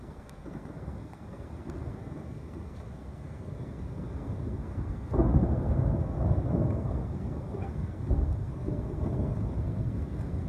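Thunder rolling over steady rain: a sudden loud crack about five and a half seconds in, followed by a long rumble that rises and falls.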